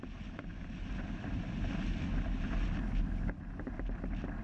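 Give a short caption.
Wind buffeting the microphone: a loud, continuous rumble with a fluctuating hiss.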